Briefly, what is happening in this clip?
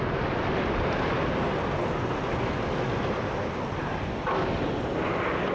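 Explosive charges detonating to fell a power plant's steel-framed boiler house.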